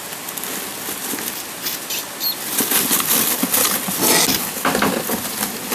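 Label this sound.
paper rustling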